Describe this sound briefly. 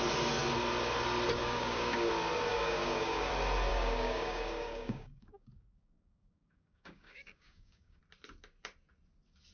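Bench-top electric disc sander running steadily, with a wooden spoon pressed against the sanding disc in short scratchy passes.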